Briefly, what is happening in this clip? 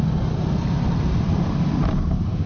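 Motorcycle engine running steadily while riding along, with wind rushing over the handlebar-mounted camera.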